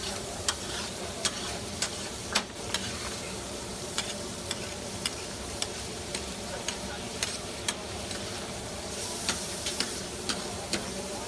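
Chunks of meat sizzling in oil on a large flat metal griddle, with a metal spatula knocking and scraping against the griddle in sharp clicks, roughly two a second with short pauses.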